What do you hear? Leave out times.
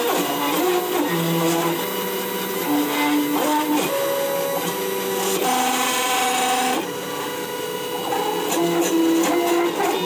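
Stepper motors on a homemade CNC router driving the X and Y axes through a toolpath.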